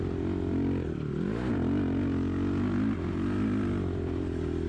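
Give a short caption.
Honda TRX450R quad's single-cylinder four-stroke engine running hard under throttle, revving up and easing off again and again as it rides.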